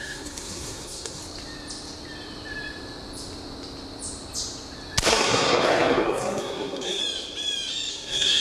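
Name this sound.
shotgun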